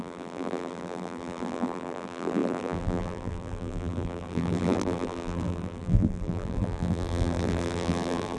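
Small waves washing in and breaking at the water's edge on a sand and shingle beach, with wind buffeting the microphone from about two seconds in.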